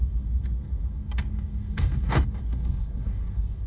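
Steady low rumble of a car's engine running, heard from inside the cabin, with a few short knocks and rustles about two seconds in.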